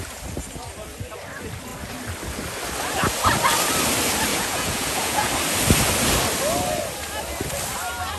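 Ocean surf washing against the shore, swelling louder a few seconds in, with faint voices of people at the water and some wind on the microphone.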